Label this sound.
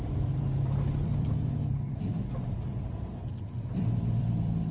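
truck engine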